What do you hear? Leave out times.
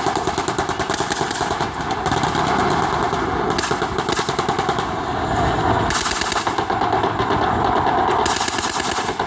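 Mil Mi-8-family transport helicopter flying past low, its main rotor beating in a fast, steady chop over the engine noise.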